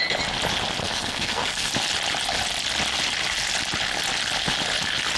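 Pieces of raw eel frying in hot oil in a small cast-iron skillet over a charcoal brazier, sizzling and crackling steadily.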